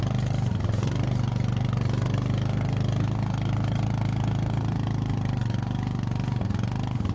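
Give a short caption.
ATV engine running steadily under way.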